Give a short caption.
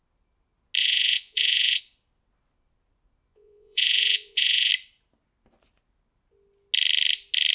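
GPO 776 rotary dial telephone ringing for an incoming call in the British double-ring pattern.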